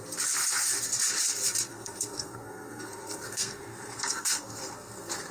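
Aluminium foil crinkling as it is pressed and smoothed flat by hand, in several quick rustles over the first second and a half. A few sharp ticks follow near the end.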